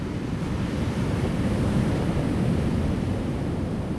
南田海岸親水公園, 達仁鄉 - Sound of the waves
Sound of the waves, Rolling stones
Zoom H2n MS+XY
Daren Township, 台26線